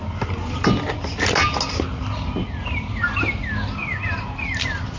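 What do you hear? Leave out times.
A few sharp cracks and clicks of steamed lobster shell being broken and picked apart by hand.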